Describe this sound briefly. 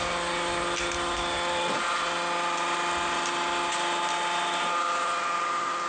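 An engine or motor running steadily with a constant pitched hum.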